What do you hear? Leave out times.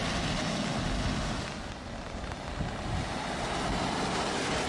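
Trucks and vans passing on a wet road, their tyres hissing on the wet surface, with truck horns sounding.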